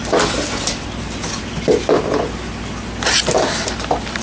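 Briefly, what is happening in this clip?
Pit bull puppy's paws and claws tapping and clicking irregularly on a hardwood floor.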